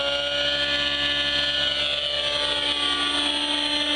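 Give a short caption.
Nitro-engine RC helicopter in flight: the glow engine and rotors give a steady high-pitched whine whose pitch rises and falls through 3D aerobatic manoeuvres.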